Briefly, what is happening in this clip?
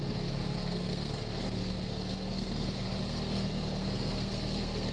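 Side-by-side UTV's engine running steadily at trail speed, heard from the driver's seat.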